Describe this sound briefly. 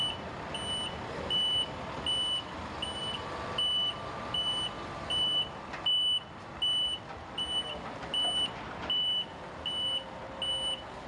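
Volvo A35 articulated dump truck's 12-litre six-cylinder turbo diesel running as the truck drives.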